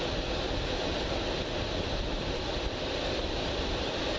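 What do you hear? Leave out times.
Strong wind blowing across the microphone: a steady rushing noise with a low buffeting rumble.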